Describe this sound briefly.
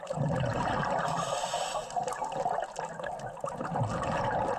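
A scuba diver breathing through an open-circuit regulator, with a hiss on each inhale and a burst of bubbling on each exhale.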